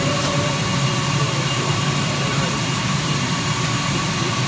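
30 W CO2 laser cutter running while it cuts a sheet of acrylic: a steady machine hum and hiss with a faint steady whine above it.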